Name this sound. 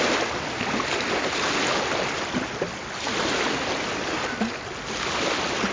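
lake waves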